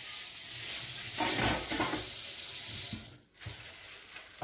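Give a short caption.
Kitchen tap running into a sink while things are handled and washed under it, with irregular knocks and clatter of items against the sink.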